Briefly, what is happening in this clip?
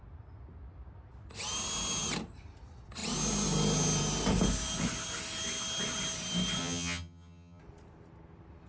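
DeWalt cordless drill boring a hole through the sheet-metal body of a school bus: a short burst of drilling.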